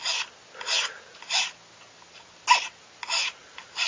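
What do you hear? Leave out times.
Hand file rasping across the edge of a knife handle scale in short, regular strokes.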